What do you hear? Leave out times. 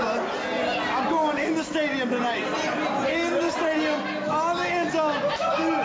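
Chatter of many people talking over one another in a crowded restaurant, with one man's voice close by.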